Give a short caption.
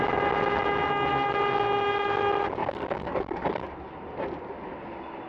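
Loud, steady road and wind noise from a car travelling at speed.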